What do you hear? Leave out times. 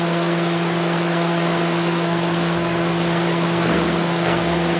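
Steady electrical hum of several pitches.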